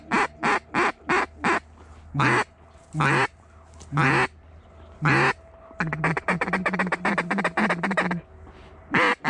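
Mallard duck call blown close by: a quick run of loud short quacks, then four longer drawn-out quacks, then a rapid feed chatter lasting about two seconds, then another run of short quacks near the end.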